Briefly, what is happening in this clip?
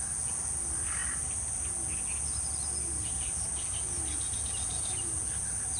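A steady, high-pitched chorus of insects.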